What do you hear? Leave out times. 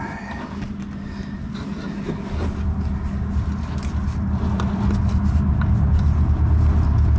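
Scattered metal clicks and knocks from a steel drawbar pin and its retaining clip being worked by hand into a tractor's drawbar hanger.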